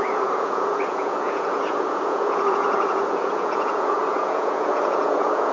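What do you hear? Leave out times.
A steady buzzing hiss.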